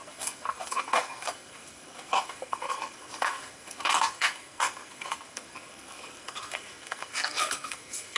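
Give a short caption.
A small cardboard box being carefully worked open by hand: irregular crackles, clicks and light rustles of folding and tearing card.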